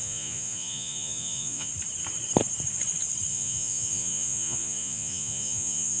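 Steady high-pitched trilling of crickets and other night insects, with a few faint clicks and one sharper tick about two seconds in.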